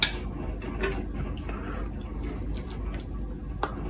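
A few faint clicks and clinks of kitchen utensils being handled: a sharp click just after the start, a softer one about a second in, and a clink near the end as a stainless slotted spoon is taken up to scoop peppers from the pot.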